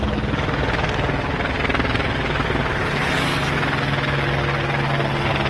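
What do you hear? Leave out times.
Helicopter flying overhead, its rotor and engine a steady, continuous drone.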